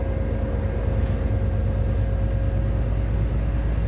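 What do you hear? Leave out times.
ADL Enviro400 MMC double-decker bus under way, heard from inside the lower deck: engine and drivetrain running with steady road and tyre rumble.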